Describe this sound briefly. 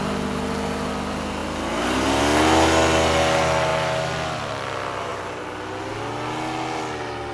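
Paramotor (fan-powered paraglider) engine and propeller flying past.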